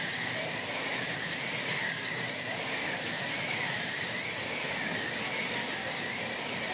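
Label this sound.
slot car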